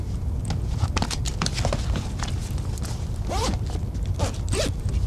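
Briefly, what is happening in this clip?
A backpack being handled and zipped: several short zipper pulls among rustling of the bag's fabric.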